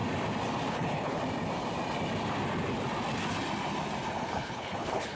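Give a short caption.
LHB express coaches rolling past close by, their wheels clattering over the rail joints.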